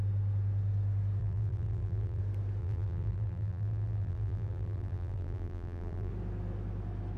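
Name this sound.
ship engine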